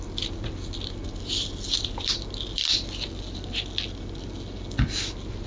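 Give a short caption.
A santoku knife finely slicing split layers of Korean green onion on a wooden cutting board.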